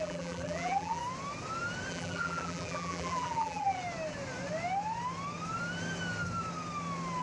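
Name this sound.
siren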